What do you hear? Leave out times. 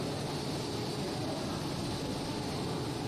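A B&M floorless roller coaster's lift-hill chain hauling a loaded train up the incline: a steady mechanical running noise.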